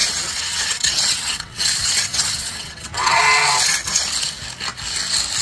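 Hand trowel scraping and rubbing over a freshly wetted dry-pour concrete slab, working up the surface paste: a gritty, clinking rasp in many short strokes. A short pitched call is heard about two and a half seconds in.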